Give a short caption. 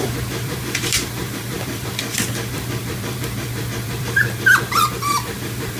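Very young Polish Lowland Sheepdog puppies, about four weeks old, at play.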